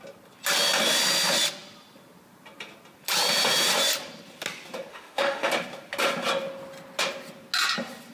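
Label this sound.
cordless drill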